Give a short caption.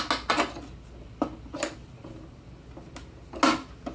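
Wooden blocks and a metal C-clamp clacking and knocking against the table saw's metal table and blade as the clamp is fitted over the blocks and screwed tight to hold the blade. The knocks are irregular, some in quick clusters.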